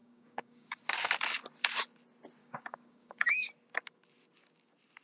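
Handling noise from a handheld camera being picked up and moved: scattered clicks, knocks and rustling, loudest about half a second in, with a short squeak about three seconds in.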